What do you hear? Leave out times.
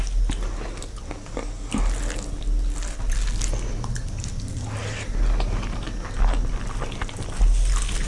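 Close-miked eating: biting into a folded omelette and chewing mouthfuls of khichdi (spiced rice and lentils) eaten by hand, with many small mouth clicks and occasional dull low bumps.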